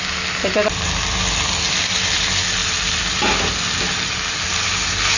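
Chopped greens and peanuts frying in a steel pan with a steady sizzle, while a spatula stirs them.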